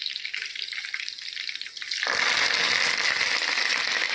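Chicken drumsticks shallow-frying in hot oil, sizzling softly, then a bit past two seconds in the sizzle jumps suddenly to a much louder, denser hiss as fresh green leaves hit the oil. A few sharp pops of spitting oil come near the end.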